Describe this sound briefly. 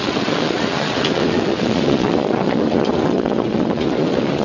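Open swamp buggy's engine running steadily while the vehicle moves, with wind buffeting the microphone in a continuous rush.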